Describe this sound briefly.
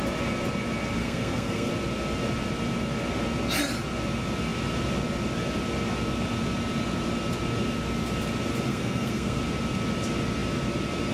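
Cabin noise inside a CAF Class 331 electric multiple unit cruising at speed: a steady rumble of wheels on the rails and running gear.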